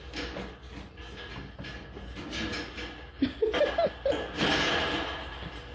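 Light metal clicking and scraping as the screwed bottom bar of a wire dog crate is worked loose by hand. About three seconds in come a few short, loud, squeaky sounds, followed by a denser rattle and rustle.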